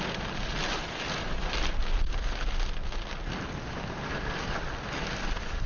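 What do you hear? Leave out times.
Heavy rain pouring down onto a wet road and grass in a thunderstorm, a dense steady hiss.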